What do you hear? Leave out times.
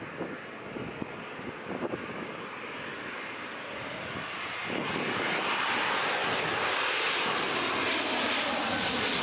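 Boeing 737-800 airliner's CFM56-7B jet engines on landing approach as the plane passes low overhead.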